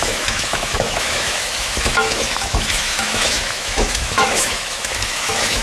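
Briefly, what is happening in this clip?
Fish-sauce and sugar glaze sizzling in a nonstick wok as chicken wings are tossed through it with chopsticks and a wooden spatula, coating the wings in the sauce. The steady sizzle is broken by frequent light taps and scrapes of the utensils against the pan.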